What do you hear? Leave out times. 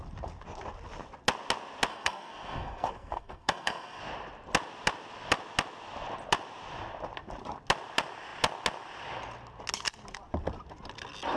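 Semi-automatic pistol fired rapidly in pairs and short strings, about thirty shots in all with brief pauses between strings, as a practical shooting competitor engages targets through a timed course of fire.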